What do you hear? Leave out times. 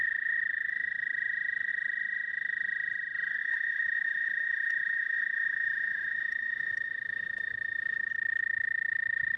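Several male toads trilling together in a spring breeding chorus: long, steady, high trills overlapping at slightly different pitches, one caller taking over as another stops.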